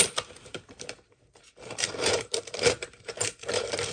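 Seashells being handled, with a sharp click about a fraction of a second in, a few light ticks, then a busy stretch of clicking, rattling and rustling from about two seconds in.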